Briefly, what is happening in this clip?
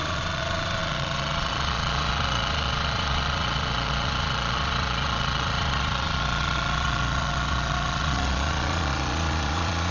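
Tohatsu 6 hp four-stroke outboard motor running under way.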